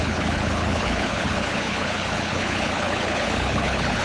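Toyota Fortuner SUV's diesel engine running steadily at low revs as it crawls through a shallow, rocky river, over the steady rush of the flowing water.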